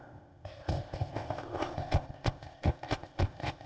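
Paintball marker firing a rapid string of about eight sharp pops, roughly three a second, starting a little before halfway through.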